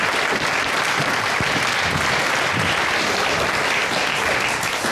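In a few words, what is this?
audience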